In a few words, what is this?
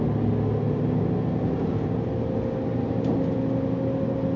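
bus engine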